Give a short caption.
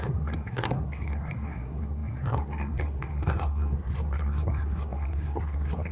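A Munchkin cat chewing and crunching dry kibble from a bowl, close up: a run of irregular, crisp crunches and clicks over a steady low hum.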